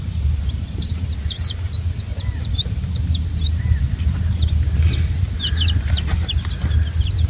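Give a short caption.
A brood of chicks about a week old (Black Copper Marans, Barnevelder, Pearl Leghorn and Blue Langshan) peeping continuously.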